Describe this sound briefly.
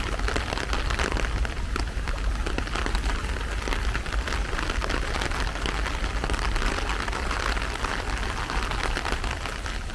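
Steady rain falling, with many scattered sharp ticks of individual drops landing.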